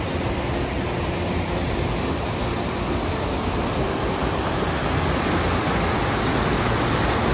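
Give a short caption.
Rushing water of a rocky mountain creek, a steady even hiss.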